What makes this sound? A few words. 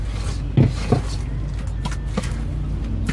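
rooster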